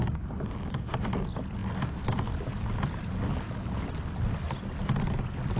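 Wind buffeting an outdoor camera microphone as a low, uneven rumble, with scattered light clicks throughout.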